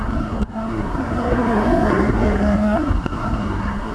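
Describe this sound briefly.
2002 Honda S2000's 2.0-litre four-cylinder engine driven hard, its note repeatedly climbing and falling as the revs rise and drop, heard from inside the open-top cabin with wind rush underneath.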